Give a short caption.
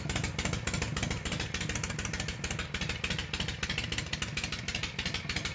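1979 Harley-Davidson Shovelhead 80 cubic inch V-twin engine running just after a cold start on choke, exhausting through short slash-cut drag pipes.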